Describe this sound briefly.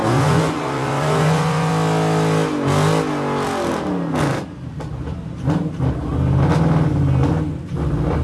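Dodge Charger doing a burnout.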